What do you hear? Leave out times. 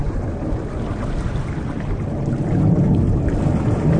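Small sea waves lapping and washing against shoreline rocks.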